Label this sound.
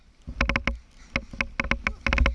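skiing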